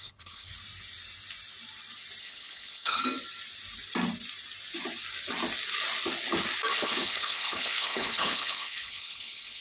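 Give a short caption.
Chopped okra sizzling as it fries in oil in a metal pan, stirred with a spoon that scrapes across the pan again and again. A few scattered clicks come first.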